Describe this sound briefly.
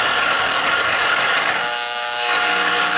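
Corded handheld rotary tool buzzing at high speed as its bit engraves a welder ID number into a steel test plate.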